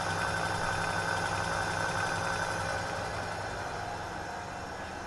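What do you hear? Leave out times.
1 kW brushless (BLDC) rear hub motor of an electric scooter running the freshly reassembled wheel on a test spin, a steady electric whine with several held tones.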